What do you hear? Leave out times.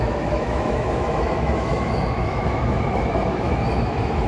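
Hankyu electric commuter train pulling out of the station: its traction motors whine in several tones that rise steadily in pitch as it picks up speed, over the running noise of its wheels on the rails.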